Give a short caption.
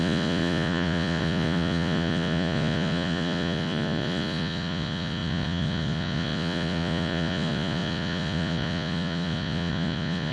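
Flex-wing microlight trike's engine and propeller droning steadily in flight, with a rush of air.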